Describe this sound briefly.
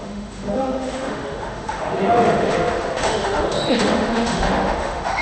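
Table tennis balls clicking off bats and tables during rallies at several tables at once, with players' voices.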